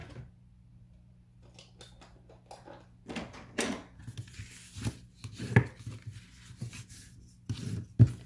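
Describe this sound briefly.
Black cardstock being handled, folded along its score lines and creased with a bone folder: scattered short rustles and scrapes, with a few sharper knocks against the wooden tabletop.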